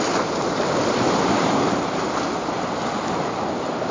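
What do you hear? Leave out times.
Sea waves washing and breaking, with wind buffeting the microphone.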